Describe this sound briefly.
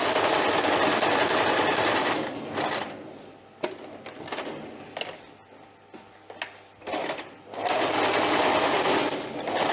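Domestic electric sewing machine stitching through padded quilted cotton in stops and starts.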